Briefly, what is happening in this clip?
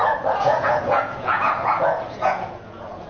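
A dog barking again and again in long runs with short pauses, with people talking under it.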